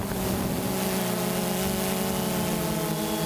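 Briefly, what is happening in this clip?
Quadcopter's electric motors and propellers humming steadily while it hovers, heard from its onboard camera with wind noise on the microphone.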